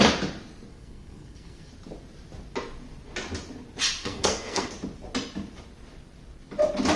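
Yellow one-handed bar clamps being handled and ratcheted tight against a planer's wooden infeed table and a melamine sled: a sharp knock at the start, then a string of short clicks and knocks as the clamp is squeezed.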